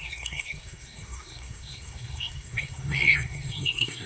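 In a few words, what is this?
insects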